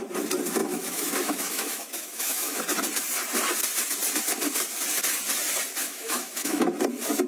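Plastic bin bags rustling and crinkling in a continuous crackle. A full liner of paper trash is lifted out of a trash can, then a new plastic bag is pulled open, with a fuller, lower rustle near the end.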